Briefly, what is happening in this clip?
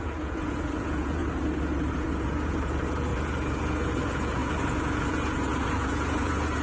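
Engine of a sweeper machine running while its rotary broom sweeps.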